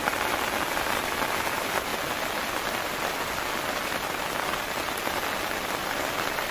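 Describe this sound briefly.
Steady rain falling on a tent's flysheet, an even hiss of many drops with no let-up.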